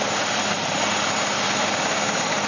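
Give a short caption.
RAF Puma helicopter running on the ground at idle, its twin turboshaft engines and turning rotor making a steady, loud rush of noise with a constant high turbine whine.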